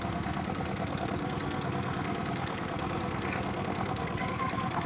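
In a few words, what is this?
diesel engine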